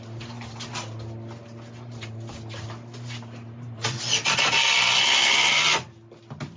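Cordless drill running for about two seconds as it drives a screw through the door lining into the timber frame, starting about four seconds in and stopping abruptly. Before it, light taps and knocks from the lining being handled over a low steady hum.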